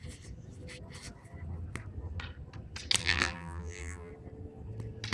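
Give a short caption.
Arnis sticks swung in a two-stick drill: scattered sharp clicks and short swishes.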